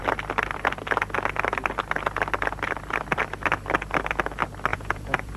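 A small group clapping their hands in applause, thinning out and stopping shortly before the end.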